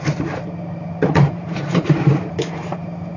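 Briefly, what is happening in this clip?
Plastic shrink-wrap rustling and a cardboard card box being handled: irregular taps, clicks and scrapes as the box is unwrapped, its lid lifted off and the cards slid out. A steady low hum runs underneath.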